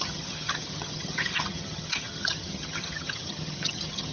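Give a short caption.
A bare hand squishing raw chicken pieces through a wet marinade in a glass bowl: faint, irregular wet squelches and small clicks.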